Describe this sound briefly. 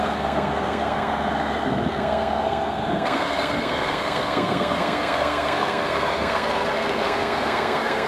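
Deutz-Fahr tractor's diesel engine running steadily under load while pulling a 28-disc offset disc harrow through the soil.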